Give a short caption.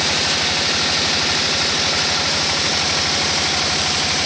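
Band sawmill ripping lengthwise through a bayur (Pterospermum javanicum) log. The blade hisses steadily in the wood over the machine's low, fast, even pulsing drive.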